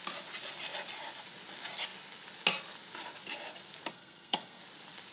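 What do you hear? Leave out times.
Stockpot of frozen vegetable scraps and chicken bones heating on the hob.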